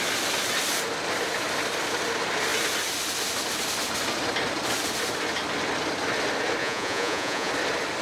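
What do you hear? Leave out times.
Erie steam shovel at work: its steam engine chuffing and hissing with mechanical clatter as the dipper digs, lifts and swings.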